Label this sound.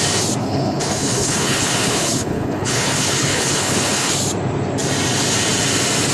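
airbrush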